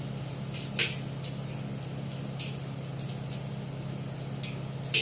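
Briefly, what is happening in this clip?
Metal utensils tapping and scraping against a wok while potatoes are stirred as they fry: scattered clinks.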